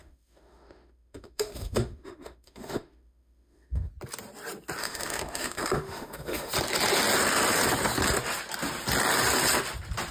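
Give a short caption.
Corrugated cardboard shipping box being opened by hand: a few scattered taps and scrapes.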